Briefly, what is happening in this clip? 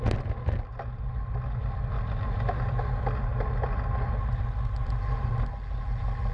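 Wind rushing over the microphone of a camera mounted on a racing bicycle riding at speed in a pack, with a steady hum from the tyres and drivetrain and scattered clicks and rattles.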